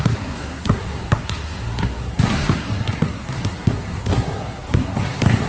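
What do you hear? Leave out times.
Basketballs bouncing on a hard court floor: a string of irregular thumps of varying loudness.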